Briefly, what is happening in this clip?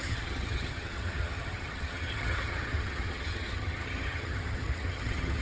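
Wind rumbling on a helmet-mounted action camera's microphone while sliding down a groomed snow slope, with a steady hiss of snow scraping underneath.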